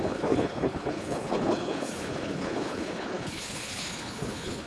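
Narrow-gauge Bernese Oberland Railway train running, heard from an open window: wheels rolling and knocking over the rails, with a steady rushing noise. A higher-pitched hiss joins for about a second past the middle, while the running noise fades slowly.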